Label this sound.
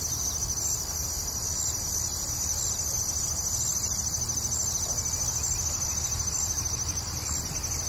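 insects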